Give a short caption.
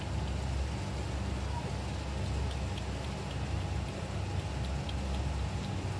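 Steady low background rumble, with a few faint, brief high chirps over it.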